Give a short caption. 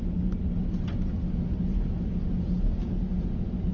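Cabin noise of an Airbus A350-900 taxiing: a steady low rumble with a hum from its Rolls-Royce Trent XWB engines at taxi power and the wheels rolling over the taxiway.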